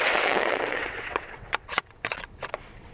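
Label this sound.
rifle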